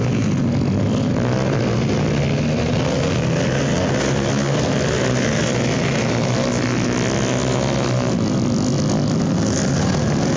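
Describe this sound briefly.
Several dirt bike engines running together in a continuous, overlapping drone as the bikes race around the track.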